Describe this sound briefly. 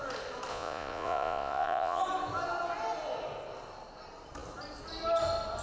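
Basketball bouncing on a hardwood gym floor during a game, the dribbles coming in runs of low thumps. Crowd chatter carries through the gym, with a few short, sharp high sounds.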